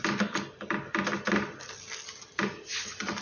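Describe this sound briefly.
Plastic cling film crinkling and crackling in soft, irregular taps as hands press, smooth and tuck it over a tray of soft chocolate fudge.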